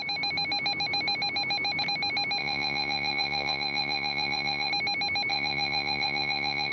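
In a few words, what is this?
weather radio alarm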